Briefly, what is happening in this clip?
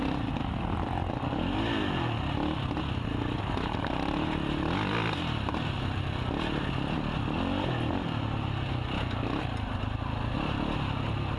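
KTM 450 XC quad's single-cylinder four-stroke engine running hard without a break, its pitch rising and falling with the throttle at race pace.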